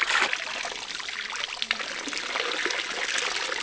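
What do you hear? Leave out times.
Water running from a hose and splashing over a large hanging fish as it is rinsed and rubbed by hand, falling into a metal bowl and onto the ground.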